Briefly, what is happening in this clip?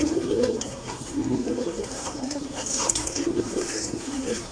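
Many domestic pigeons cooing together in a loft, their calls overlapping throughout.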